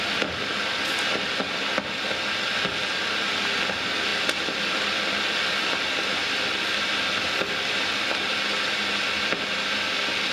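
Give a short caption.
Soundtrack of a 1930s Czech short film starting up over its opening titles.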